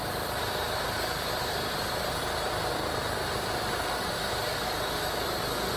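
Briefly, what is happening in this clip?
Eurocopter EC135 air ambulance helicopter running on the ground with its rotors spun up before lift-off: a loud, steady turbine whine over the rotor noise, unchanging throughout.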